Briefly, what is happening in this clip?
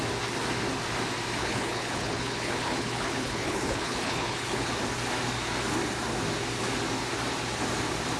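Dishwasher running.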